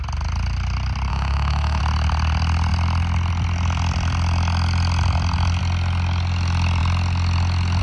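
Farmtrac 60 tractor's diesel engine working steadily under load, pulling a 13-tine cultivator through sandy soil. It gets louder about half a second in, then holds an even note.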